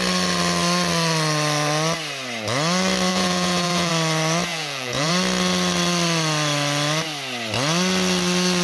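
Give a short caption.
Husqvarna 281 XP two-stroke chainsaw at full throttle, ripping lengthwise along a long wooden beam.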